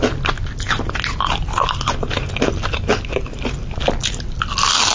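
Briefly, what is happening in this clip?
Crunchy deep-fried tempura batter, mainly battered shrimp, being bitten and chewed.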